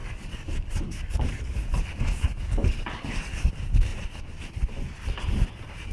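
Cloth shop rag rubbing and scrubbing over a steel railroad spike, wiping off excess oil: irregular rustling strokes with low thumps from handling.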